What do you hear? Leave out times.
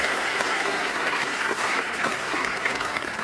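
Audience applauding.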